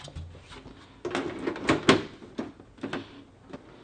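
Sheet-metal side panel of a desktop PC case being fitted and slid shut: a quick cluster of knocks and rattles about one and a half seconds in, then a few lighter clicks.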